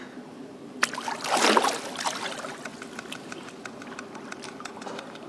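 Swimming-pool water splashing and dripping as a swimmer moves in the water, with a sharp click about a second in and a louder swell of splashing just before two seconds.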